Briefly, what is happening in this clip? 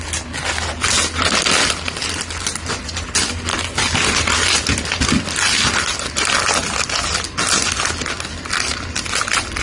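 Wrapping paper crinkling and rustling as it is folded and pressed around a gift box.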